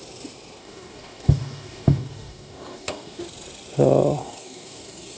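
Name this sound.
rifle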